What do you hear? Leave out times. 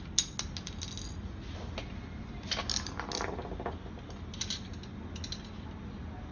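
Fuser assembly of an HP LaserJet P3015, metal frame and plastic parts, being handled.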